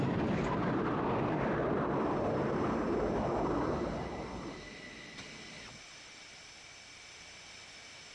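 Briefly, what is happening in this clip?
F-4 Phantom jet fighter's engines roaring past.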